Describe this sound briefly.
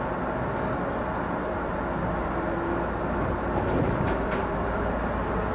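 213 series electric train setting off from a station, heard from the driver's cab.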